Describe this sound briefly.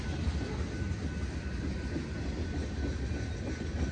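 Freight cars rolling past on steel rails: a steady rumble of wheels and car bodies with clickety-clack, a few faint steady high tones and occasional sharp clicks.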